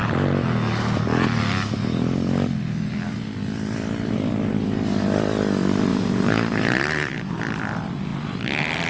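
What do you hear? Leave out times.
Single-cylinder pit bike engines revving up and down on a dirt motocross track, the pitch rising and falling with each throttle change and gear shift.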